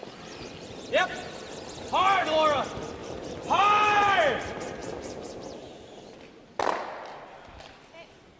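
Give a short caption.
A curling broom brushing the ice in quick strokes while a curler shouts two long sweeping calls that rise and fall in pitch.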